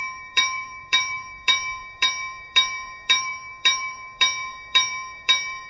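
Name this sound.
train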